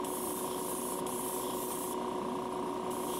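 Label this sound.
airbrush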